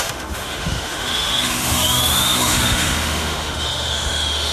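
Dromida SC4.18 1/18-scale electric RC short course truck's motor and plastic drivetrain whining, the pitch rising and falling several times with bursts of throttle. A few sharp clicks come right at the start.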